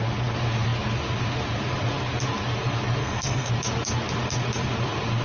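Light, sharp clicks of a small pink plastic doll comb being handled between fingers: two near the start, one about two and a half seconds in, then a quick run of about six about three and a half seconds in.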